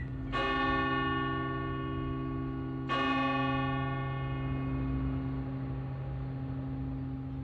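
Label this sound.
church bell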